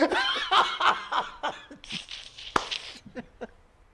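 Men laughing, the laughter strongest in the first two seconds and then trailing off into shorter chuckles, with one sharp click near three seconds in.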